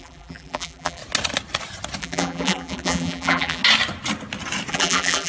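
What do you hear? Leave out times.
Crinkling of a flexible aluminium foil duct and irregular metal clicks as the duct is worked onto a blower outlet and a hose clamp is tightened with a screwdriver.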